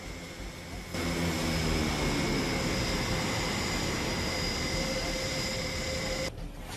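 Airbus A400M Atlas turboprop engines running with the propellers turning: a steady whine of several high tones over a wide rush of propeller and engine noise. It gets louder about one and a half seconds in and drops off suddenly near the end.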